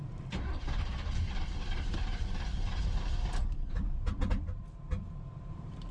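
Car engine being cranked over by its starter after sitting for about two weeks, sputtering and struggling to start, then surging as it catches right at the end.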